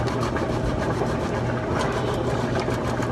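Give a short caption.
A block of Parmesan cheese grated on a stainless steel box grater: a steady run of repeated rasping strokes of hard cheese against the metal blades.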